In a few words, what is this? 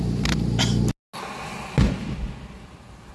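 fireworks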